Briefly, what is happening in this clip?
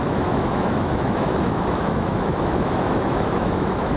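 Paramotor engine and propeller running steadily in flight, mixed with wind rushing over the microphone: an even, unchanging noise with no rises or breaks.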